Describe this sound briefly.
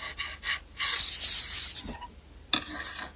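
Coiled silver wire being worked off a 3.5 mm mandrel by hand: a few light clicks.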